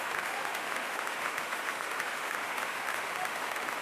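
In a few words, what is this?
applause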